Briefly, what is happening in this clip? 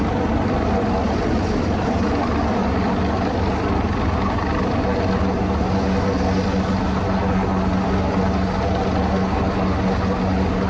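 AgustaWestland AW189 coastguard helicopter hovering with a winch load on its cable: loud, steady rotor and turbine noise.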